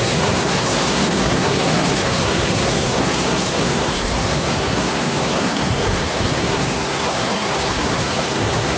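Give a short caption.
Steady recorded rain, an even hiss of rainfall without any change. This is the masking layer laid over a subliminal affirmations track.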